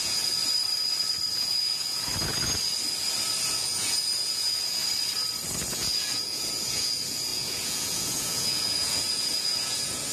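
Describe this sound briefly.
Container flatcars of a JR Freight train (Koki 104 and Koki 107 wagons) rolling steadily past at speed. The wheels give a continuous rumble and hiss, with a steady high-pitched squeal and occasional clicks over rail joints.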